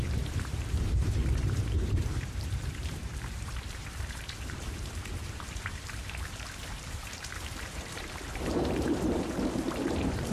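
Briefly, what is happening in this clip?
Thunderstorm.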